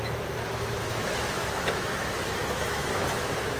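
Steady city street traffic noise with a low engine hum underneath.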